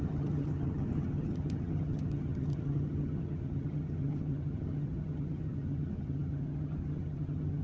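Steady low rumble inside the cabin of a Boeing 737-900 as it taxis, from its CFM56-7B turbofan engines and the airframe rolling over the taxiway.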